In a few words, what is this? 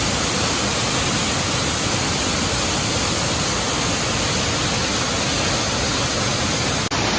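waterfall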